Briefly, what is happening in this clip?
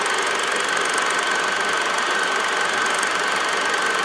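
Vintage film projector running.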